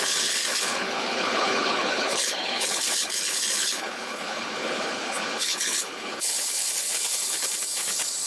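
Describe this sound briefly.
Electric arc welding on a steel wire-mesh fence.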